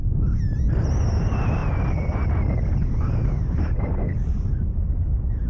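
Airflow buffeting the camera microphone of a paraglider in flight, a loud steady low rushing. From about half a second in, a thin high tone runs and slowly falls in pitch, and a short gliding tone comes near the end.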